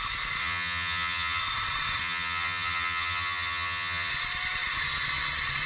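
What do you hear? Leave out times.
Handheld electric saw cutting dry apricot root wood into firewood. The high motor whine runs in three bursts.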